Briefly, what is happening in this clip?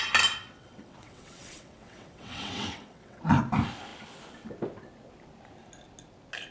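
Steel knife and fork clinking and scraping against a ceramic plate.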